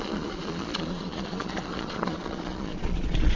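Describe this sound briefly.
Mountain bike rolling over a rocky trail: tyres crunching on gravel and stones and the bike rattling, with wind buffeting the camera microphone.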